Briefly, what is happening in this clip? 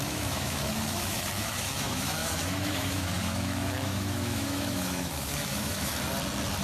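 Many demolition derby cars' engines running and revving together, pitch rising and falling constantly, with occasional sharp bangs of impacts.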